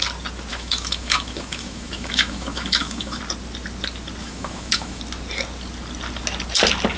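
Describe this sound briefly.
A person chewing seafood boil close to the microphone.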